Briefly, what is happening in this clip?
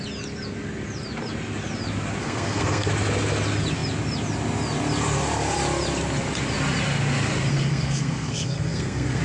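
Birds chirping: many short, quick, high chirps throughout, with a lower layer of bird calls under them.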